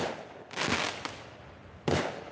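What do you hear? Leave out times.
A 200-gram "Phantasm" consumer firework cake firing in sequence.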